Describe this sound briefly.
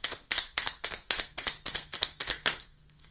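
Tarot deck being shuffled by hand.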